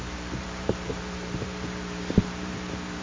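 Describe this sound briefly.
Steady low electrical hum from the sound system, with a few soft knocks scattered through.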